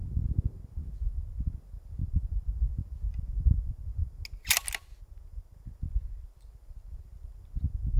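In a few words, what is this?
rifle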